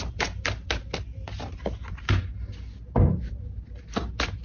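Tarot deck being shuffled by hand: a run of quick card snaps and clicks, with a louder thump about three seconds in as a card is put down on the spread.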